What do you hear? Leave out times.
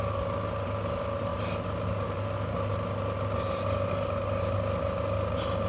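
Rubber chicken taped onto an idling car's exhaust, squealing in one steady, unbroken tone as the exhaust gas blows through it, over the low hum of the engine.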